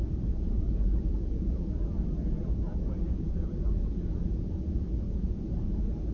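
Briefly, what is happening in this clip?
Steady low rumble inside the cabin of a Boeing 737-800 taxiing, its CFM56 engines at idle and its wheels rolling over the taxiway.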